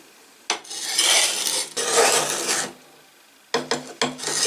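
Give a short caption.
Wet sharpening stone rubbed back and forth along the steel blade of an antique drawknife, honing the edge.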